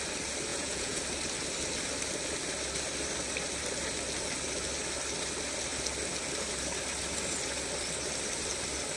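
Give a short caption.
Steady rush of a shallow forest stream's flowing water, with a low rumble underneath.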